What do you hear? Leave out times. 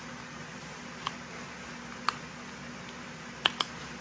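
Blue-and-gold macaw chewing a toy duck held in its foot: scattered sharp clicks of beak against the toy, about seven, irregularly spaced, over a steady low hum.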